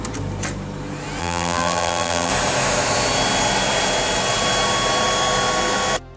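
A few clicks, then an electric air blower on a laser engraver setup runs with a loud rush of air; its whine rises over about half a second to a steady pitch and holds there. The sound cuts off abruptly near the end.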